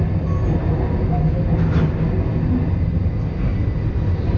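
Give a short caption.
Vintage electric train heard from inside the driver's cab.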